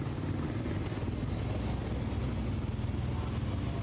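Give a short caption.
A small engine running loudly and steadily at an even speed.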